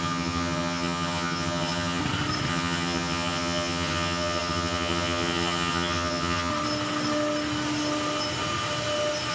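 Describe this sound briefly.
Double-head CNC wood router with two 3.5 kW air-cooled spindles running and milling wooden boards. It makes a steady whine over a rough cutting noise.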